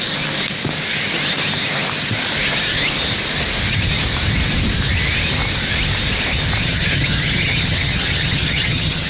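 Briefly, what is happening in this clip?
Open-air ambience.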